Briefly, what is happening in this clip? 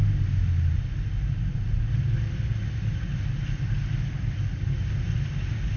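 Car pulling away from a stop.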